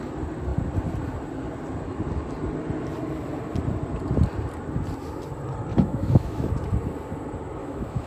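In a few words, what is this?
ambient noise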